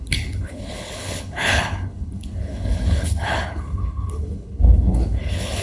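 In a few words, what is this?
breathing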